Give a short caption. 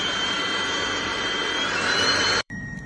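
Cordless stick vacuum cleaner running at full suction: a loud, steady rush of air with a high motor whine.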